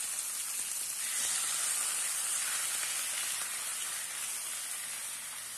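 Thin beef steaks with garlic frying in hot oil in a frying pan: a steady sizzling hiss that eases a little toward the end.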